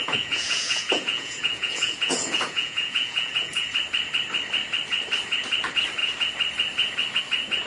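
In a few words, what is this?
night chirping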